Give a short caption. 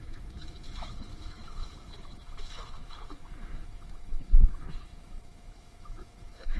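Muffled underwater sloshing as a perforated metal sand scoop is shaken to sift sand, heard through a waterproof camera housing.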